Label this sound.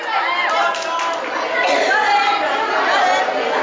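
cheerleaders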